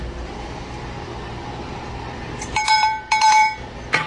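A metal cowbell used as a counter service bell is rung twice, about half a second apart. Each clank rings briefly with a metallic tone, followed by a shorter knock near the end, over a steady low hum.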